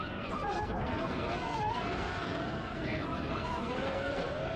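Wind rushing over the camera microphone during a tandem parachute descent under an open canopy, a steady rush with wavering whistle-like tones over it.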